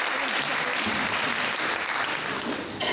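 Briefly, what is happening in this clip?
Audience applauding.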